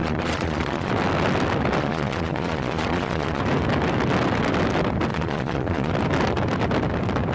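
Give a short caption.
Steady, loud wind buffeting on the microphone of a motorcycle moving at road speed, with the Harley-Davidson Electra Glide's engine running underneath.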